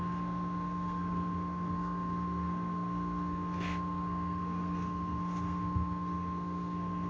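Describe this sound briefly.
A steady machine hum made of several constant tones runs throughout.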